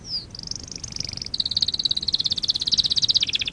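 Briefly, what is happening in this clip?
Domestic canary singing.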